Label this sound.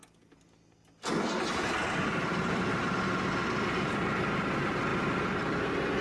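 tractor engine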